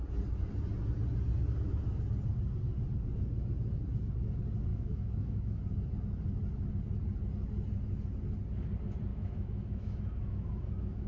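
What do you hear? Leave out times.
Ford Trimotor's radial engines running, heard from inside the cabin as a loud, steady, low drone.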